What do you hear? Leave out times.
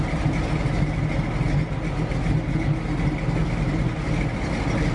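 Oldsmobile 403 V8 running at the tailpipe.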